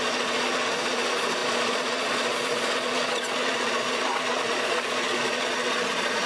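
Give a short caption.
Roller-type root vegetable washing and peeling machine running with roots inside: a loud, steady mechanical drone with a constant hum under a dense hiss.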